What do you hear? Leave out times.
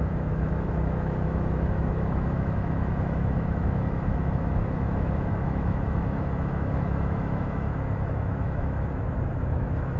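BMW F900XR's parallel-twin engine running steadily at cruising speed, mixed with steady wind and road noise.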